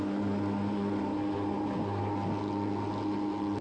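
Hand-carried thermal fogging machine running with a steady, low drone while it blows out insecticide fog against mosquitoes. It cuts off suddenly near the end.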